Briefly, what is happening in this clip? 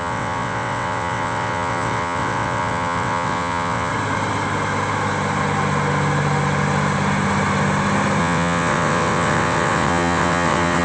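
Heavily loaded diesel truck labouring uphill as it approaches and passes, engine running steadily under load over the hiss of rain on the wet road.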